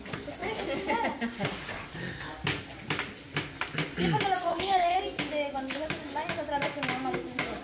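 Kitchen knives chopping carrots on cutting boards: irregular sharp taps of the blades on the boards, under people talking.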